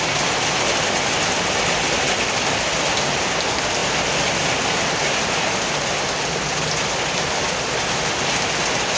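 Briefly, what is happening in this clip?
Steady rain falling.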